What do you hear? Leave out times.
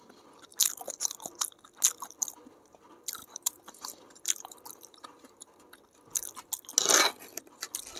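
Close-miked eating of chow mein noodles: wet chewing and slurping mouth sounds, with scattered sharp clicks of a spoon and fork against a plastic tray.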